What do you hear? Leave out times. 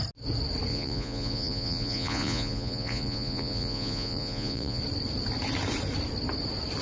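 Insects chirring in one steady, unbroken high-pitched drone.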